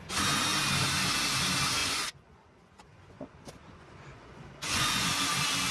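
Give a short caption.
Power drill boring holes into weathered reclaimed wood.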